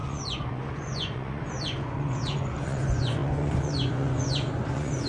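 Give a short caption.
A bird calling.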